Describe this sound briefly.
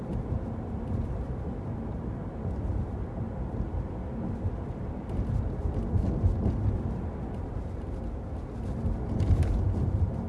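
Car interior noise while driving: a steady low rumble of engine and tyres on the road, heard from inside the footwell. A few short knocks cut through.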